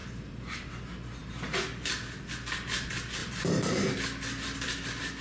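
Kitchen utensils and dishes being handled: a run of light, irregular taps and clinks, with one louder knock and clatter about three and a half seconds in.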